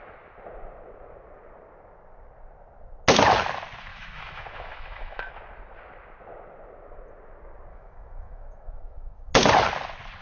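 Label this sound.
rifle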